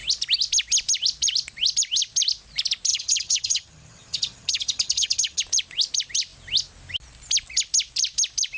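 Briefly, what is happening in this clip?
Bar-winged prinia (ciblek) singing hard.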